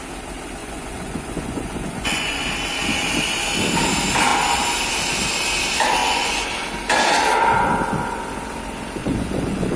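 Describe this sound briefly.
Tractor engine running under load as the cage-wheeled tractor climbs steel ramps onto a trailer.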